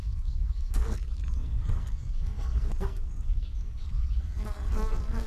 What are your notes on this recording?
dead fish on a coast. two contact mics under the corpse and two omnis above it...the feast of the flies